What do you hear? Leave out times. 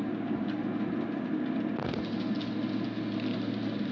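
TT-scale model diesel locomotives hauling a train of boxcars along the layout: a steady running hum and rumble.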